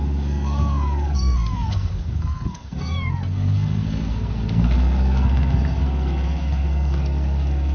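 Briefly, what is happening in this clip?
Kittens mewing.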